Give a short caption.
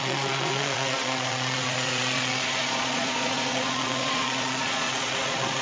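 Steady machinery noise: a low hum with a few unchanging tones under a loud, even hiss, like electric motors or fans running. The hum holds its pitch and does not climb.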